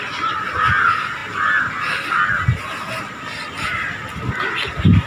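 A crow cawing, three short calls in a row about half a second in and fainter ones after, with a couple of low thuds near the end.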